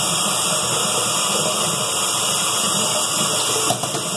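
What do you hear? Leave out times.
Water running steadily from a tap into a bathroom sink, a rushing hiss that dips briefly a few times.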